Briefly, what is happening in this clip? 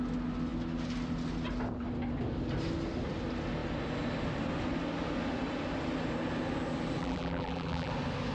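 Farm machinery running.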